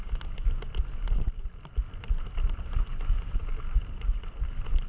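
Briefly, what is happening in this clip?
Wind buffeting the microphone during a mountain-bike ride: a loud, constant low rumble with frequent small rattles and knocks from riding over rough ground.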